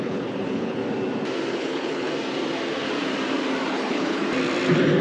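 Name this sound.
propane heater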